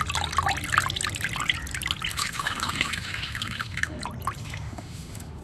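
Milky liquid squeezed by hand from a cloth bundle of wet ground thandai paste, trickling and dripping into an earthen bowl that already holds liquid. This is the cloth-straining stage that draws the liquid out of the paste. The dribbling is dense at first and thins out in the second half.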